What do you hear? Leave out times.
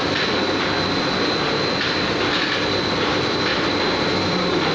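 Plastic extrusion line running.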